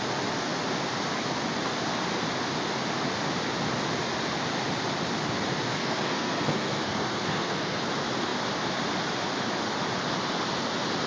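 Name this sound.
rushing water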